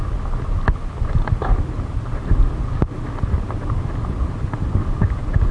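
Commencal Meta HT chromoly hardtail mountain bike rattling over a rough dirt trail, with wind buffeting the microphone as a low rumble. Sharp knocks from the bike jolting over bumps stand out about half a second in and again about two and a half seconds in.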